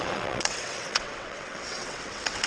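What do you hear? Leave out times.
Ice hockey skates scraping on rink ice under a steady hiss, with sharp clacks of sticks and puck at irregular intervals, about eight of them.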